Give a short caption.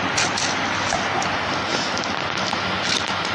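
Scattered small clicks and crackles from a lutino budgie moving on the rim of a plastic seed dish and starting to peck at the seed.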